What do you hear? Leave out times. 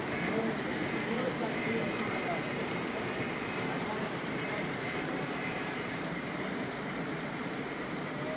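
Three-rail O gauge model train rolling past on the layout.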